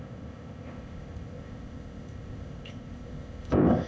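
Steady low room hum, then near the end a single sharp thud as a glass beer bottle is set down on the table.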